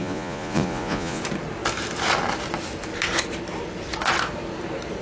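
Hands handling a plastic grille insert and a sheet of vinyl overlays: a few sharp clicks and taps, the loudest about four seconds in, with a brief papery rustle of the sheet around the middle.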